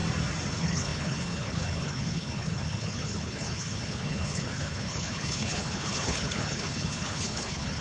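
Steady outdoor background noise with a low hum underneath, and faint short high chirps every second or so.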